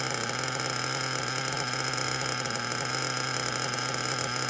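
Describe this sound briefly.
Small nitro RC car engine running at high revs.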